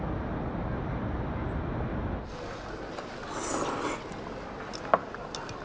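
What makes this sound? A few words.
restaurant ambience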